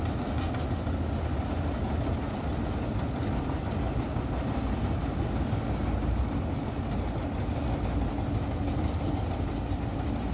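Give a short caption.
Standard TSC-513 4x4 combine harvester running, its diesel engine and machinery giving a loud, steady, deep rumble with a constant hum.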